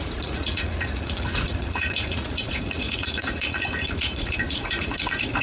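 Bunn drip coffee maker brewing: hot coffee dripping and trickling into the glass carafe in irregular drips.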